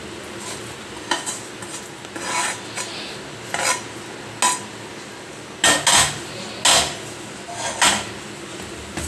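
Metal ladle scraping and tapping against a stainless steel plate as thick suji barfi mixture is scraped out and spread flat. About eight short, separate scrapes and knocks, the loudest a cluster about six to seven seconds in.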